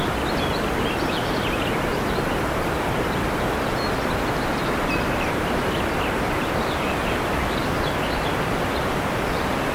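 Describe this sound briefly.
Outdoor ambience: a steady low rumbling noise with small bird chirps scattered throughout.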